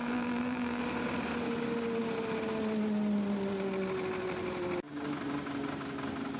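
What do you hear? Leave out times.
Sonalika 750 tractor's diesel engine running as it drives.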